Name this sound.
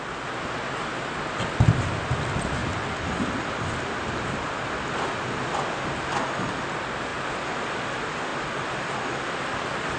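rain on roof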